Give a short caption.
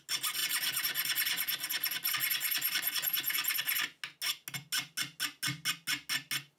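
Flat hand file rasping over a stainless steel nut clamped in a bench vise, in quick back-and-forth strokes.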